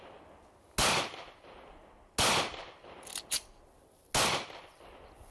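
Three pistol shots from a .40 S&W Glock, fired one at a time about one and a half to two seconds apart, each trailing off in a short echo.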